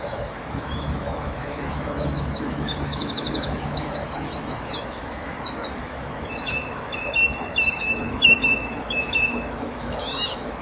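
Small bird singing: a fast trill of high, sweeping notes in the first half, then a thin, steady high note and a short call near the end, over a steady low hum and hiss.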